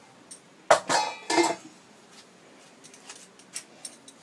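Steel kitchenware clattering: two sharp knocks with a brief ring about a second in, then a few light clicks.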